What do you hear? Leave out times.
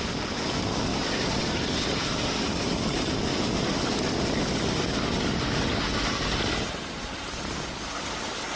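A small powerboat's outboard motor running, mixed with wind buffeting the microphone and water noise.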